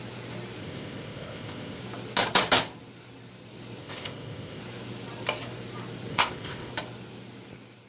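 Metal spoon stirring cauliflower fried rice in a stainless steel pan, clinking against the pan: three quick loud knocks about two seconds in, then single clinks every second or so. A soft steady sizzle and a low hum run underneath.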